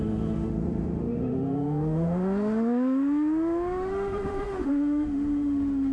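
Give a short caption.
Motorcycle engine accelerating hard.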